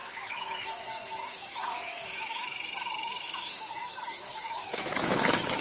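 Crickets and other insects trilling and chirping steadily. From about five seconds in, a rough, clattering crunch of a wheeled suitcase rolling over a dirt road rises above them.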